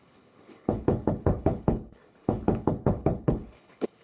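Rapid knocking on a door: two runs of about six quick knocks each, with a short pause between them.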